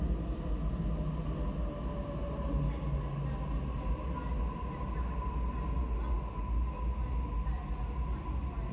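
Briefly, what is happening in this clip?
Sydney Trains double-deck electric train moving through an underground station: a steady low rumble with a whining tone from the traction motors.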